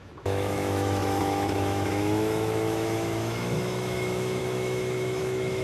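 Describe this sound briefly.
A small motorboat's engine running steadily as the boat pulls away.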